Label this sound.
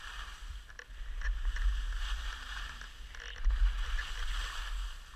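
skis on snow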